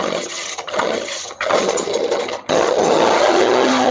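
Handheld leaf blower running, its whoosh dipping briefly twice, then settling at a steady full speed with an even hum from about three seconds in.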